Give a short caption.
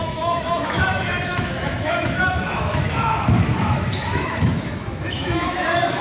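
A basketball dribbled on a hardwood gym floor during a game, its bounces echoing in a large gym amid the voices of players and spectators.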